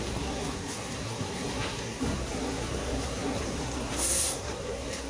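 A steady low machine hum with a few light knocks, and one short hiss of a trigger spray bottle being squeezed about four and a half seconds in.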